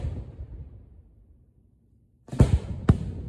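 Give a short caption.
Aerial firework shells fired from mortar racks at close range.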